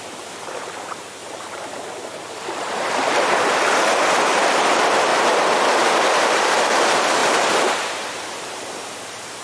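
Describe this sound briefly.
Ocean surf: waves breaking and washing up the shore.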